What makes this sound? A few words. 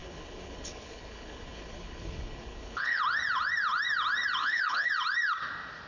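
police siren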